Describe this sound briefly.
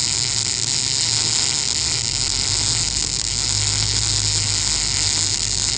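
MIG welding arc from an NBC 288 welder laying a continuous bead on steel plate.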